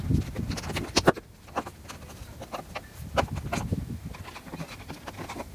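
Rubber car door seal being pressed back onto the A-pillar flange by hand over a tucked-in wire: irregular soft rubbing with scattered light clicks and dull thuds, one sharper click about a second in.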